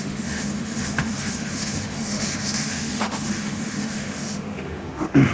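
Handwriting: uneven scratchy pen strokes, in short spurts that stop shortly before the end, over a steady low hum.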